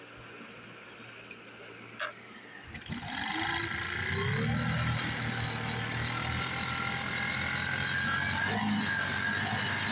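Pegasus industrial overlock sewing machine stitching a fabric edge: after a low hum and a click, the motor speeds up with a rising whine about three seconds in, runs steadily while stitching, and stops suddenly near the end.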